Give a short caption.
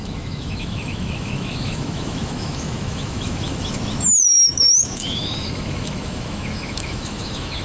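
Wild songbirds calling.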